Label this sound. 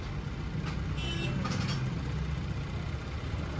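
scooter engine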